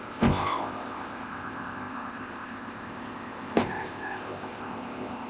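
Robot vacuum cleaner running with a steady hum, with two sharp knocks, about half a second in and again near four seconds in.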